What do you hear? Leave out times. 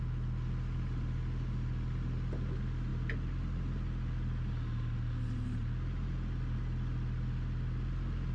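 Diesel engine of a compact track loader running steadily at a constant speed, with scattered light clanks.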